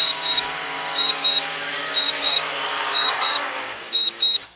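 DJI Mavic 3 propellers humming as the drone descends and touches down, then spinning down and stopping near the end. Over the hum, a pair of short high beeps repeats about once a second: the auto-landing alert.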